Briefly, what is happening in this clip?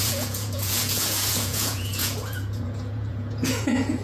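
Guinea pigs shuffling in hay bedding.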